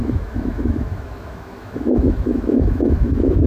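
Air from an electric fan buffeting the microphone: uneven low rumbling gusts with a quick flutter of short bursts, louder from about one and a half seconds in.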